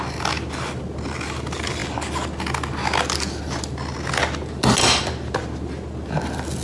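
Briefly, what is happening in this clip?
Scissors snipping through folded paper in a long, irregular run of short cuts, with the paper rustling as it is turned.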